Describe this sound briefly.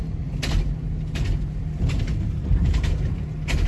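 Car crossing a steel truss bridge, heard from inside the cabin: a steady low road and engine rumble with repeated sharp clacks as the tyres run over the joints in the bridge deck.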